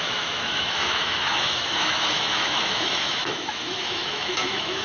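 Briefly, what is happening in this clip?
Chopped dastal (elephant-ear) leaves sizzling as they fry in a steel kadhai, stirred with a metal spatula.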